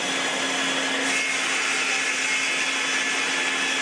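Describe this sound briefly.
Cooper short-log overhead sawmill with vertical edgers running steadily: circular saw blades spinning and motors running, with a steady high whine over the machine noise.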